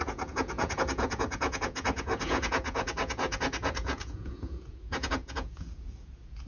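A coin scraping the scratch-off coating from a paper scratch card in rapid back-and-forth strokes. About four seconds in, the scraping thins to a few slower, quieter strokes.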